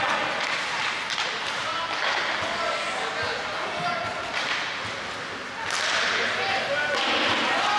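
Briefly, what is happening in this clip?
Sounds of an ice hockey game in an indoor rink: repeated thuds and clacks of puck, sticks and boards, with voices calling and shouting across the ice.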